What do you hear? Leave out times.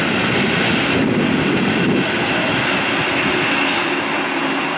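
A ČD class 163 electric locomotive runs slowly through the station.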